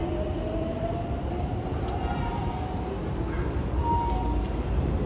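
Electric train running at the station platform: a steady low rumble with a faint motor whine that rises slightly over the first couple of seconds.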